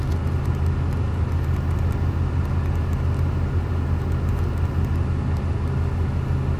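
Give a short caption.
Steady low hum inside a car's cabin with the engine running, unchanging throughout.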